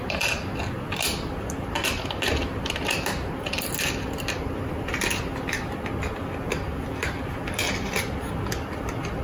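A scattering of short, sharp hard-plastic clicks and taps from a small clear plastic case holding a circuit board being handled and opened, thicker in the first few seconds.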